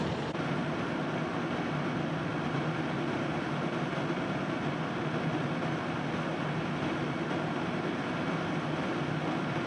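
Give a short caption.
Large diesel engine idling steadily with an even, low drone.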